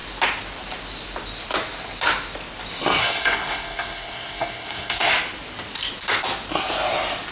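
Hand screwdriver driving a short screw through a blind bracket into a timber door architrave: scattered sharp clicks and short scrapes as the screw is turned, the loudest click a little past halfway.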